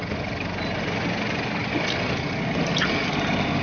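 Boat engine idling steadily, with a few short clicks over it.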